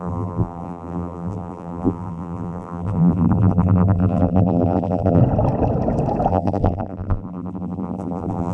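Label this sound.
scuba bubbles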